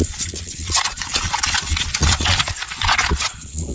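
Paper flour packet crinkling and crackling as it is handled and opened, with irregular sharp clicks and taps throughout.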